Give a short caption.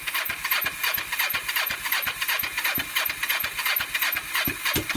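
Kawasaki EX500 (Ninja 500) parallel-twin engine cranking on its electric starter with full choke, turning over in even pulses without yet catching.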